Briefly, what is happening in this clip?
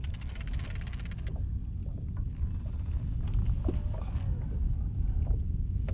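Steady low underwater rumble of water and a boat's motor.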